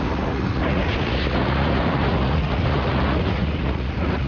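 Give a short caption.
Loud wind rush buffeting the microphone of a motorcycle riding at about 45 mph, with the bike's engine and tyre noise mixed in underneath, easing briefly a few times.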